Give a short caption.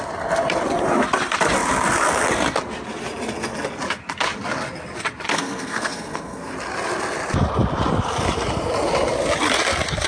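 Skateboard wheels rolling on pavement, the rumble rising and fading as the board passes, with several sharp clacks of the board's deck and tail hitting the ground.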